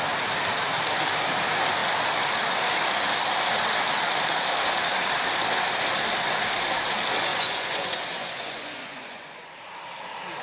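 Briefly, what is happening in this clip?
Model train with a diesel locomotive and passenger cars rolling past on its track.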